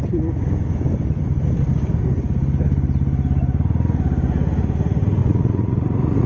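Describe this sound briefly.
Bajaj Pulsar NS200's single-cylinder engine running steadily under way, heard from the rider's position with road and wind noise.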